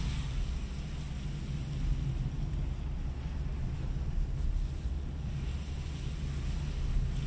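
Car driving along a wet street, heard from inside the cabin: a steady low engine and road rumble with tyre hiss off the wet surface.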